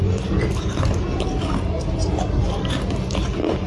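Close-up mouth chewing and crunching pieces of baked clay pot coated in chalk paste, with scattered sharp crunches, the loudest a little before the end.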